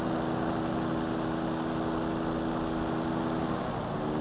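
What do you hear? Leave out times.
Motorcycle engine of a homebuilt para trike driving its propeller in flight, running steadily under power.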